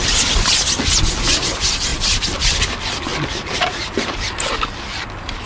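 Irregular rubbing and scraping close to the microphone, many short strokes in a row, ending with a sharp click about four and a half seconds in.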